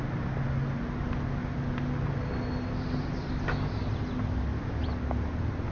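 A nearby engine running steadily with a low hum, with a few faint bird chirps about two and a half to three and a half seconds in.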